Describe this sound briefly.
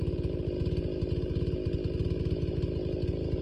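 Ported Stihl 066 chainsaw running steadily at high revs.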